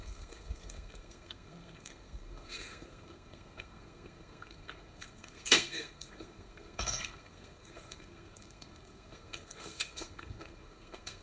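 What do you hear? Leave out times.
Close-miked eating: chewing and mouth sounds, with scattered sharp clicks and clinks against ceramic plates.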